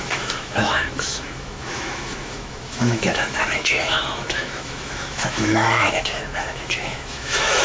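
A man whispering close to the microphone in breathy, unintelligible bursts, with a sharp click just after the start.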